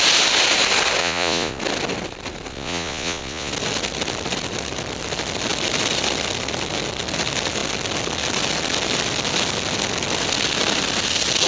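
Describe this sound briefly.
Freefall wind rushing over a skydiver's helmet-mounted camera microphone.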